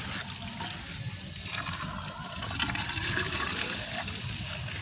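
Water from a garden hose running into an earth-pit pipe, wetting the earthing chemical packed around the copper earth rod.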